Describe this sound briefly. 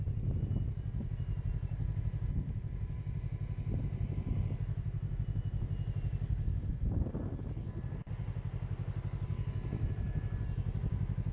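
Yamaha MT-03 motorcycle with an Arrow Pro-Race exhaust idling steadily at a standstill.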